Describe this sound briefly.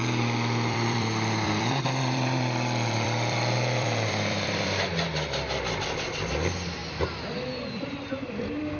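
Turbocharged diesel engine of a modified New Holland pulling tractor at full throttle, dragging a weight sled.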